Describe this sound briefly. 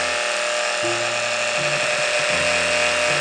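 Electric hand mixer running on low speed, its beaters whipping egg-white meringue in a glass bowl.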